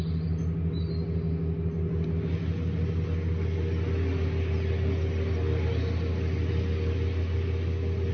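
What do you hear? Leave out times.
Yamaha XMAX scooter's single-cylinder engine idling steadily.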